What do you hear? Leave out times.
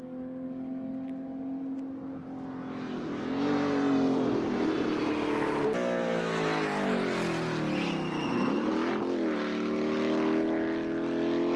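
Race car engines under hard acceleration on a mountain hill-climb course, several cars in turn.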